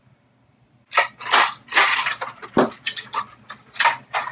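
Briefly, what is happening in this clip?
Toy foam-dart blaster being worked and fired.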